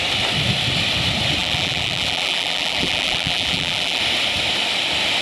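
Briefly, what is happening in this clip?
Ground fountain firework ('volcán') burning with a steady, jet-like hiss.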